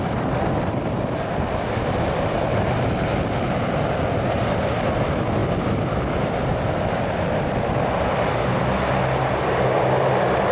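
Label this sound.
aircraft engine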